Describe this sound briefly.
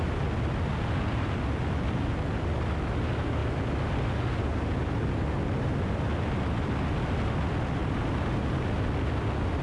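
Steady wind rush mixed with the drone of a light airplane in flight, picked up by a camera mounted outside the aircraft. The sound is heavy at the low end and holds steady throughout.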